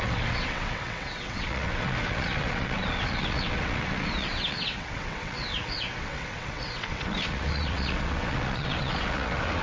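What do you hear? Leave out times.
Small birds chirping over and over in short, quick falling notes, with a few sharp clicks.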